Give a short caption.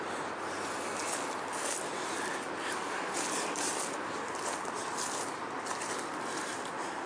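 Footsteps crunching irregularly through dry fallen leaves and grass, over a steady outdoor background noise.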